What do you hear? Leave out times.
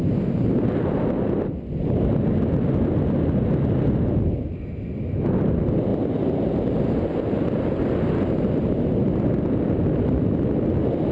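Rushing wind buffeting the camera's microphone during a paraglider flight, a loud, steady low rumble.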